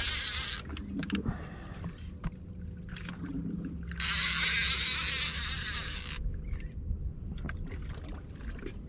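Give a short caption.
Sounds aboard a small fishing boat at sea.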